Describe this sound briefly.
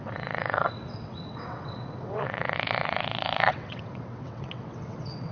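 Frogs croaking.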